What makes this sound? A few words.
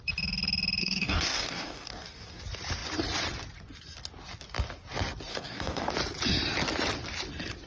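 trowel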